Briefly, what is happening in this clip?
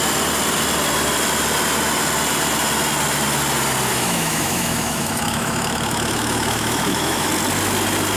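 Kubota tractor's diesel engine running as the tractor works through flooded paddy mud on cage wheels.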